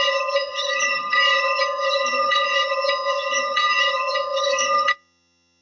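A single church bell hung in a small wooden frame being rung repeatedly, with a strong stroke about every second and a quarter, each stroke ringing on into the next. The ringing cuts off suddenly about four and a half seconds in.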